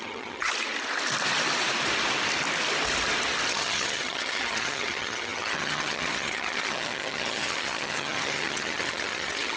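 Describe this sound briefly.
Pool water splashing and lapping as a person swims, with a continuous churning of the water.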